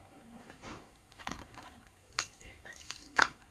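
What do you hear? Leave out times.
Clear plastic toy packaging crinkling and tearing as it is worked open by hand, in irregular crackles and snaps.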